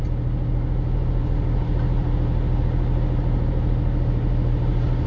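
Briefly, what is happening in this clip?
Truck engine idling steadily, a constant low rumble heard from inside the cab.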